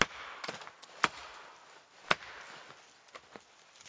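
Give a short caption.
Council Tool Camp Carver axe chopping into a standing cedar trunk.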